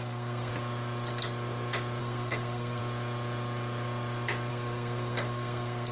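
Steady electrical hum with a scattering of light metal clicks and taps as a steel part and a machinist's square are set against each other in a milling vise.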